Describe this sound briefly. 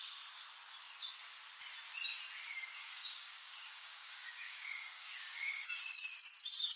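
Birds chirping and singing in separate bursts of high, short calls and quick trills.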